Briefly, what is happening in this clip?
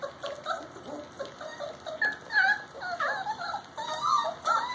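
A litter of four-week-old puppies whining and yipping, with many short high squeals overlapping.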